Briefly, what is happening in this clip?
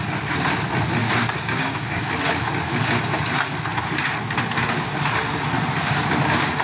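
Portable concrete mixer running steadily: its small engine turns the drum as wet concrete and gravel churn inside with a constant rattle.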